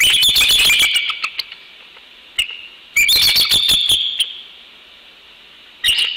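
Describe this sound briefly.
Bald eagle calling.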